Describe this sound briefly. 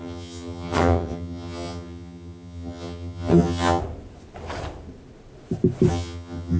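Wooden bo staff swishing through the air in a string of swings and strikes, mixed with thuds of bare feet stepping and stamping on a wooden stage floor.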